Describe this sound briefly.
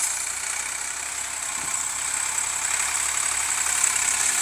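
Massey Ferguson tractor's diesel engine running hard under heavy load, pulling a trolley heaped with soil.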